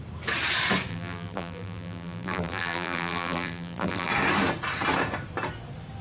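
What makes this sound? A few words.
shovel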